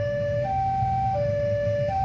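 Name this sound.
crossing alarm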